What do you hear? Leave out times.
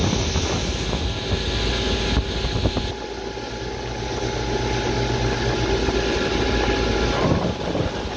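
Mercury 150 EFI outboard motor running steadily at speed under the load of towing a tube, with wind buffeting the microphone and the wake's water rushing.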